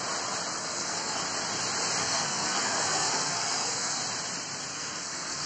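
Steady rain falling, an even hiss that swells a little in the middle.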